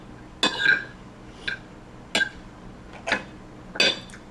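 A metal fork clinking against a dinner plate while scooping shrimp fried rice, about seven short irregular clinks, the loudest about four seconds in.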